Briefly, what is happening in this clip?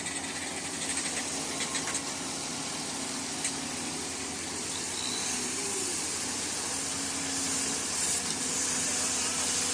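Diesel engine of a Doosan 140WV wheeled excavator running steadily at close range, a constant drone with a low hum.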